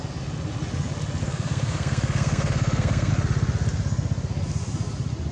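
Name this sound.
vehicle engine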